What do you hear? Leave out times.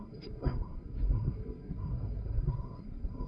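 XCMG wheel loader's diesel engine running.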